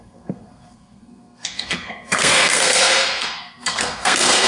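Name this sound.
impact wrench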